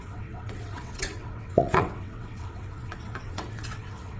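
Mint leaves being pushed by hand into a stainless steel mixer-grinder jar, with a few light knocks and clinks of the steel vessels, the loudest about two seconds in, over a steady low hum.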